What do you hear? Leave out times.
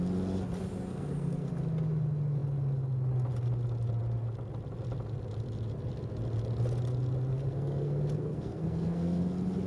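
Car engine heard from inside the cabin at speed, its revs climbing and dropping back again and again as the car accelerates and slows along the track.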